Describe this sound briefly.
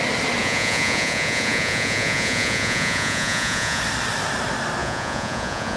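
F-35's Pratt & Whitney F135 jet engine running on the ground: a steady whine over a dense rushing noise.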